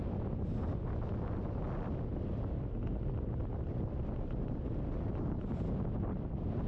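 Wind rushing over the microphone while riding a bicycle: a loud, steady buffeting roar.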